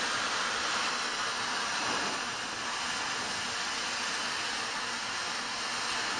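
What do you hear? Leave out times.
Oxy-fuel cutting torch hissing steadily with its cutting-oxygen trigger held, blowing molten steel out of a 1/8-inch steel plate.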